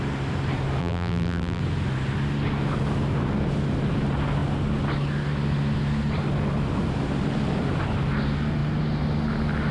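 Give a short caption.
Jetski engine running at a steady cruising speed, heard from aboard, with wind buffeting the microphone and water rushing past the hull.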